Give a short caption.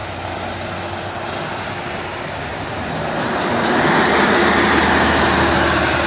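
Simpati Star passenger bus passing close by.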